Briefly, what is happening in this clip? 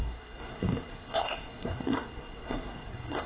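Metal fork clinking and scraping against a glass jar as a pickled cucumber is fished out of the brine.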